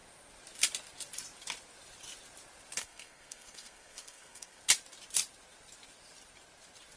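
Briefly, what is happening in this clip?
Sharp, irregular snaps and clicks from a small twig fire being tended by hand, about ten loud ones scattered over a faint steady outdoor hiss.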